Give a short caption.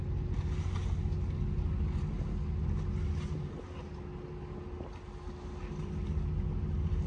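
Steady low engine rumble of a large motor yacht under way, with a constant hum over it and wind on the microphone.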